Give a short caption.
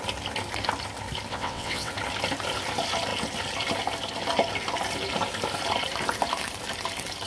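Chicken drumsticks deep-frying in hot oil in a pot: a steady sizzle with many small crackling pops.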